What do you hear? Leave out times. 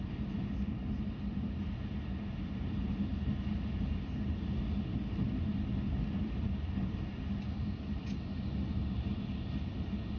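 Steady rumble of an E6 series Shinkansen running at speed, heard from inside the passenger car, with a strong low hum.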